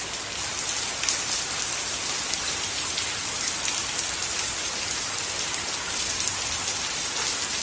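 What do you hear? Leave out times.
Heavy rain falling steadily.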